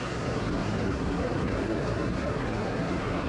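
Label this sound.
surf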